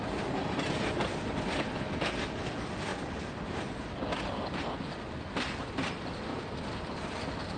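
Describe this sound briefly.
Freight cars rolling past at trackside: a steady rumble of steel wheels on rail, with scattered clicks as wheels pass over rail joints.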